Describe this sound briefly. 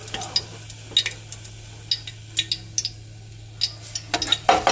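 Rice and dal (mung, masoor and matar) frying and being stirred with a metal ladle in an aluminium pressure cooker.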